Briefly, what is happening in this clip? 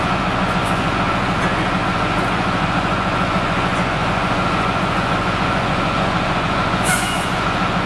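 Leopard 2A4 tank's MTU MB 873 twin-turbocharged V12 diesel running steadily at idle, with a steady high whine over the deep engine note.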